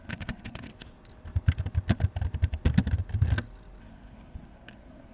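Typing on a laptop keyboard: a quick run of key clicks, a short pause about half a second in, then a longer run that stops a little past halfway.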